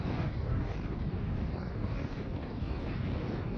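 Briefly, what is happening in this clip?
Wind rushing over an action camera's microphone during a fast downhill run on snow, a steady loud buffeting rumble, with the hiss and scrape of edges carving the groomed snow underneath.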